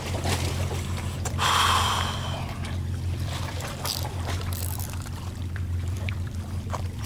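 Steady low engine drone, with a brief breathy rush of noise about two seconds in and a few faint clicks.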